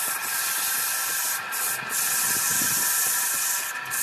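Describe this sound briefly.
Sandpaper pressed by a gloved hand against a wooden spindle turning on a lathe: a steady hissing scratch with many brief breaks, over the steady whine of the lathe's electric motor.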